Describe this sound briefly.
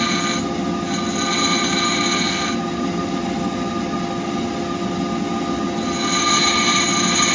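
Bench grinder running steadily while a steel woodturning blade is pressed against the spinning wheel in several separate passes. Each pass gives a high-pitched, ringing grinding whine over the motor's steady hum, which drops back to the bare hum each time the blade is lifted off.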